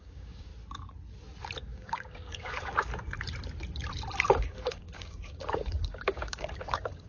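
Water in a small plastic basin sloshing, splashing and trickling as toy animals are dipped and swished through it by hand. The splashes come irregularly, starting about one and a half seconds in.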